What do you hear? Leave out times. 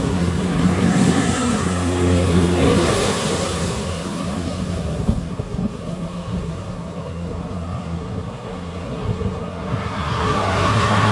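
A Virgin express train passes at speed.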